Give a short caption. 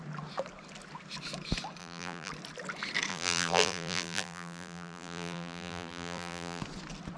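Shallow creek water trickling and rippling, with scattered light clicks and rustles close by.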